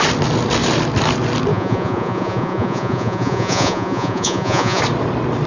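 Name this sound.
handling noise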